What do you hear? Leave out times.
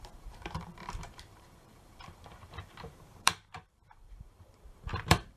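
Plastic toy front-loader garbage truck being handled: its lift arms and forks click and clack.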